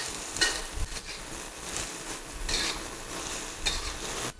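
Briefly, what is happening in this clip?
A metal wok spatula scrapes and tosses cabbage around a wok while it sizzles over the heat. The cabbage is cooking down in a little added water. A few dull knocks of the spatula against the pan come through.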